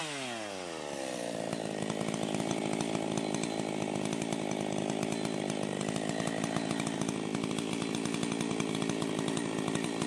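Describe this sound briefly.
Stock Husqvarna 272 two-stroke chainsaw at full throttle finishing a cut.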